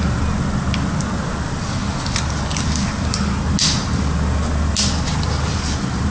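Small metallic clicks from the stainless-steel bracelet clasp of a Rolex Deepsea being handled, with two sharper clicks a little more than a second apart, the first about four seconds in, as the folding clasp snaps.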